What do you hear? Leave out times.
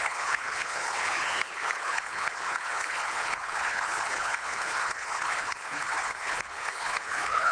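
Sustained audience applause, a dense steady clapping.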